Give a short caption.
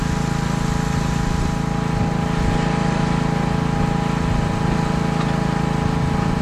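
An engine running steadily at a constant speed, a continuous drone with a fixed pitch.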